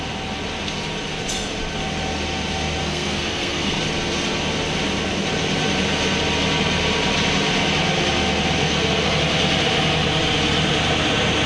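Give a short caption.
Norfolk Southern diesel freight train passing: the locomotives' engines run steadily as they approach and go by, and the sound grows gradually louder as the train of covered hopper cars rolls past.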